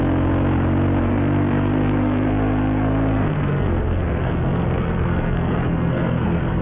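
Motorcycle engine running steadily while riding, with road and wind noise. The engine note changes to a different pitch about three and a half seconds in.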